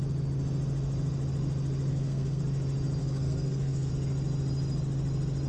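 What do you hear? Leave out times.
Helicopter in flight: a loud, constant low drone from rotor and engine, with a thin steady high whine above it.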